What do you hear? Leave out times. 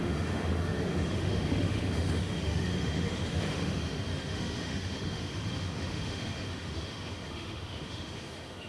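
TFS tram passing by on its tracks.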